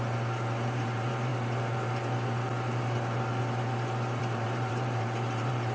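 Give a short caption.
Small metal lathe running slowly with a steady motor hum while a turning tool takes a light chamfer cut on the brass tip of a set screw.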